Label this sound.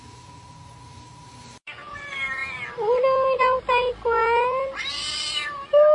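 cat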